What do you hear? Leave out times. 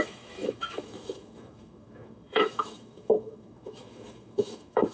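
Wooden spoon knocking and scraping against a pot as sticky, foamed honeycomb toffee is worked out of it: a string of sharp, irregular knocks, about eight of them, some with small clicks between.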